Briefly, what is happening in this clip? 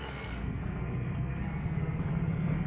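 UAZ off-road jeep's engine running while driving, heard from inside the cabin.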